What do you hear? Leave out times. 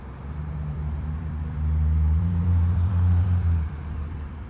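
City street traffic.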